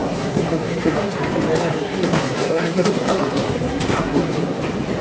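Background chatter of voices echoing in a large indoor arena, with scattered knocks and clatter.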